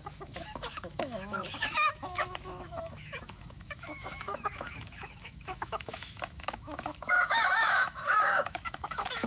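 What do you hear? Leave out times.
A flock of roosters and hens clucking while they feed, with many small clicks of beaks pecking at the ground and feed plates.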